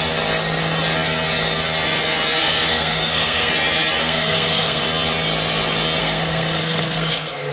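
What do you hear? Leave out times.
Cordless angle grinder cutting into a metal camera pole.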